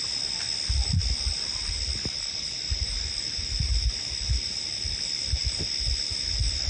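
Crickets chirping in a steady high drone, with occasional soft low bumps underneath.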